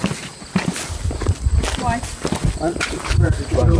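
Footsteps scuffing over dirt and dry weeds, with scattered clicks and low rumbling gusts against the microphone. A short word is spoken about two seconds in.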